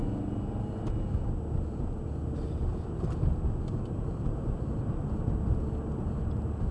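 Car driving on a snowy road, heard from inside the cabin: a steady low rumble of tyres and engine, with a few faint ticks about three and a half seconds in.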